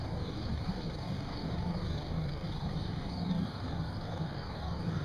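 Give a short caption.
Boat engine running steadily at trolling speed, a low continuous hum that wavers slightly.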